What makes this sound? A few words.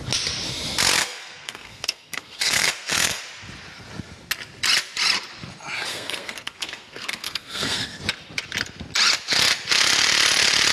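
impact driver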